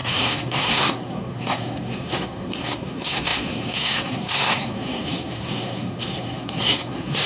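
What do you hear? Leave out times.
Paper rustling and the blade of a Kershaw Cryo folding knife slicing into a thin phone-directory page, a paper-cutting test of the knife's edge: irregular short scraping rasps.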